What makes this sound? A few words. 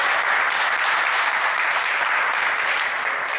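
applause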